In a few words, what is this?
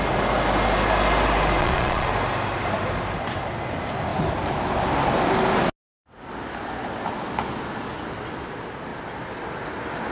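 road traffic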